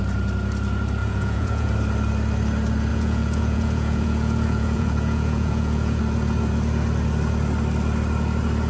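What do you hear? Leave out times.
A motor vehicle's engine running steadily at low speed, a deep even hum.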